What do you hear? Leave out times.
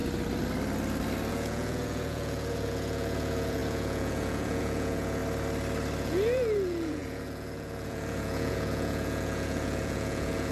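John Deere 318 garden tractor's Onan twin-cylinder engine running steadily while driving.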